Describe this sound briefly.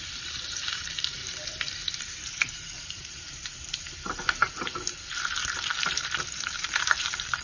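Hot oil sizzling and crackling in a small steel tadka pan as chopped garlic and dried red chillies fry for a tempering. The sizzle is steady.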